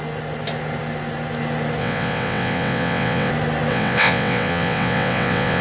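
Laguna Revo wood lathe running under its replacement variable frequency drive, a steady motor hum that grows slightly louder over the first few seconds. About four seconds in, a sharp click as a button on the control panel is pressed.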